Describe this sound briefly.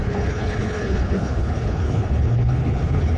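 Steady low rumble of vehicle engines and road traffic.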